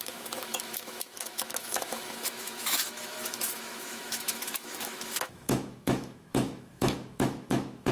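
Tin snips cutting sheet-metal step flashing with small irregular clicks, then a hammer striking at the flashing corner about nine times in a steady rhythm, a little over two blows a second, starting about five seconds in; the hammer blows are the loudest sounds.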